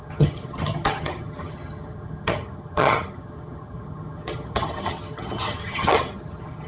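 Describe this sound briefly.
Butter being worked out of its paper wrapper into a mixing bowl: the wrapper rustles, and there are irregular knocks and clatters against the bowl.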